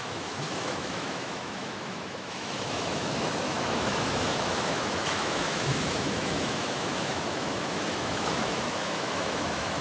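Ocean surf: a steady wash of breaking waves, swelling a little about two and a half seconds in.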